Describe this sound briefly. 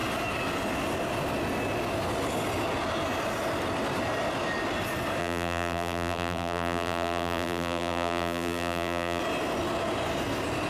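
Loaded double-stack intermodal well cars rolling past close by: a steady, loud noise of steel wheels on the rails, with thin steady high tones from the wheels running through it.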